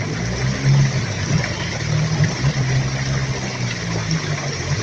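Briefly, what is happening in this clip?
Steady outdoor background hiss with a faint, wavering low murmur beneath it; no distinct event stands out.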